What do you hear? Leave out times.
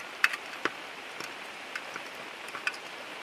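Stainless camping cookware and a portable gas stove clinking and clicking as the pots are unpacked and handled and the stove's metal pot supports are folded out.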